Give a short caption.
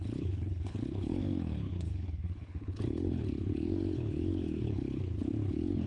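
Pitbike's single-cylinder four-stroke engine running under load while ridden on an off-road trail, its revs rising and falling.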